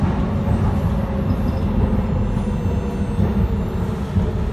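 Driverless metro train running through a tunnel, heard from inside the car: a steady low rumble of wheels on rail and running gear, with a faint steady hum above it.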